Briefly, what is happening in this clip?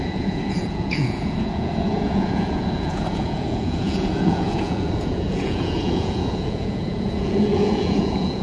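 A modern CAF-built low-floor tram rolling past at low speed: a steady rumble of steel wheels on rails.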